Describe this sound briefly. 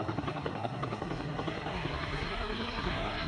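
AgustaWestland AW109 helicopter flying low overhead, with a steady engine and rotor hum.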